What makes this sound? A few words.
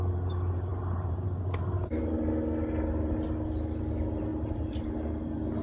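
engine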